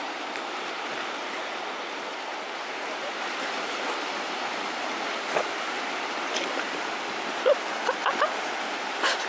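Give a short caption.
Small sea waves washing over a rocky reef shallows: a steady, even hiss of water.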